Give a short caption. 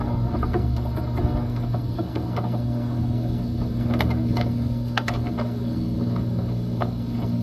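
Metal lug nuts clinking as they are spun off the wheel studs by hand and rattle together in the palm.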